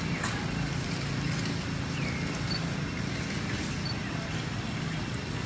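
Outdoor background of a steady low rumble, with a few faint falling chirps and two brief high pips.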